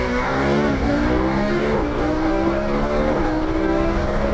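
KTM 1290 Super Adventure S's V-twin engine accelerating hard through the gears: the pitch climbs steadily in each gear and drops sharply at each upshift, about once a second.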